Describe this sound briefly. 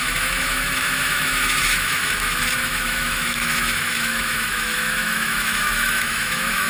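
2007 Polaris Dragon 700 snowmobile's two-stroke twin engine running at trail speed, its pitch wavering gently up and down with the throttle, over a steady rush of wind.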